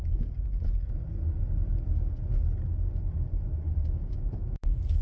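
Steady low rumble of a car driving, heard from inside the cabin: road and engine noise. The sound cuts out for an instant near the end.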